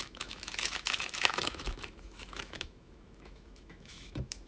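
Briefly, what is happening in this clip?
Plastic Mosaic football card cello-pack wrappers being torn open and crinkled by hand, in bouts of crackling with short pauses between.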